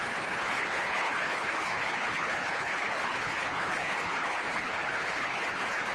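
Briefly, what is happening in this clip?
Steady hiss of heavy rain, an even downpour sound with no breaks.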